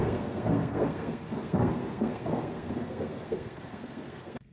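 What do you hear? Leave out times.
Thunder and rain.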